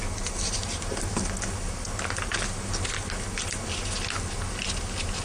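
Foil-lined paper wrapper being unfolded from a block of butter by hand: a faint scatter of short crinkles and crackles, over a steady low hum.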